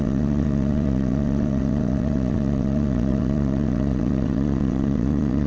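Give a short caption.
Triumph Scrambler 1200 XC's parallel-twin engine and exhaust running at steady cruising revs, heard from the rider's seat, the engine note holding almost constant in pitch.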